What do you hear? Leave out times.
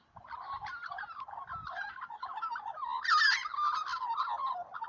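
Young Australian magpies singing.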